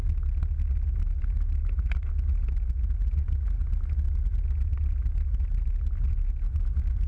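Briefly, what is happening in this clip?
Steady low rumble of a car driving at a constant pace, heard inside the cabin.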